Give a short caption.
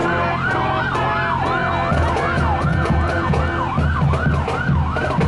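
An emergency vehicle siren sounds continuously on a fast yelp.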